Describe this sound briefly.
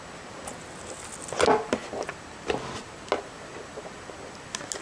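Fingers picking and prying at a clear plastic product display case and its cardboard base: irregular plastic crinkles, scratches and clicks.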